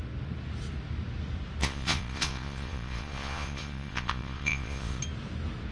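Hand tools clinking against metal: several sharp clinks, a couple close together about two seconds in and more around four to five seconds, one ringing briefly. A steady low hum runs underneath.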